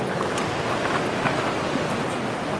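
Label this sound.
ambient noise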